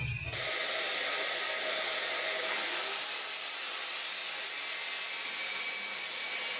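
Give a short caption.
Handheld power tool running with a vacuum dust-extraction hose attached: a steady loud rush of motor and suction noise.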